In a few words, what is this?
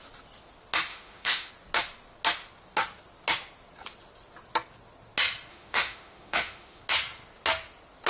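bamboo post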